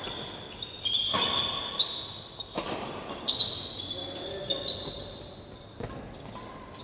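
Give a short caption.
A badminton rally.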